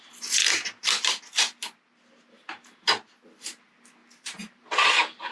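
Half-inch masking tape being peeled back off a fishing rod blank and torn: a string of short rips and crackles, the longest about four and a half seconds in. A turn is being taken off a tape arbor that was wound too thick for the reel seat.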